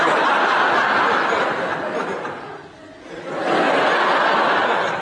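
Studio audience laughing in two waves: the first breaks out suddenly and dies away after about three seconds, then a second swell of laughter rises and fades.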